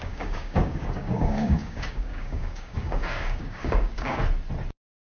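Cell phone recording played back at reduced speed: a run of low thumps and knocks with a brief deep, drawn-out voice-like sound, cutting off abruptly about four and a half seconds in.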